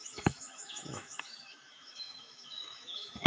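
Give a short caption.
Birds chirping and calling in garden vegetation.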